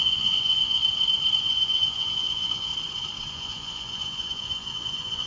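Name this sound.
insect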